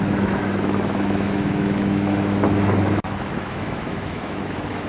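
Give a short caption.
Steady running noise of aircraft engines on a flight line.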